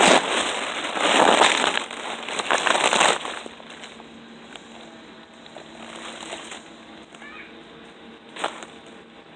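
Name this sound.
hornet nest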